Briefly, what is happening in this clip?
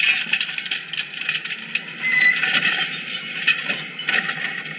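Garbage trucks at work.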